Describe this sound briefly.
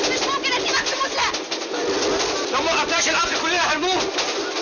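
Several people talking at once in excited, overlapping voices, with no clear words, over the steady running noise of a train.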